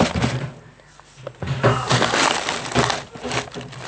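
Wooden spoon stirring pieces of meat in a little water in a stainless steel pot: wet, crinkly rustling with sharp knocks. The loudest knock comes right at the start, and a second spell of stirring follows about two seconds in.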